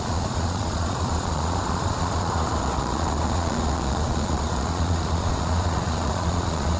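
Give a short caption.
Steady high-pitched drone of insects such as crickets, over a low rumble.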